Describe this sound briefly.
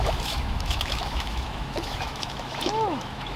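Splashing and scattered clicks as a hooked trout is reeled in to the riverbank and thrashes at the surface.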